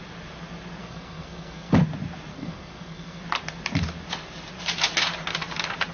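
Sheets of paper being handled close to the microphone: a loud thump about one and a half seconds in, another about three and a half seconds in, then a run of crinkling clicks and rustles, over a steady low hum.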